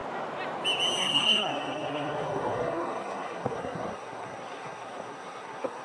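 Referee's whistle in a soccer match: one short, high, steady blast about half a second in, stopping play. It sounds over steady outdoor background noise.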